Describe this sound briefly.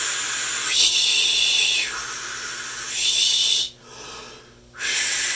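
A man blowing air through his mouth without whistling, two long breathy hisses. The pitch of the hiss rises and falls several times as his tongue lifts from an 'ooh' to an 'ee' shape and drops again, showing how raising the tongue narrows the airway for higher trumpet notes.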